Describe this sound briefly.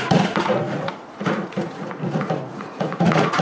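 Microfibre cloth wiping a fan's wire-mesh guard, the cage rattling and knocking against the table as it is handled.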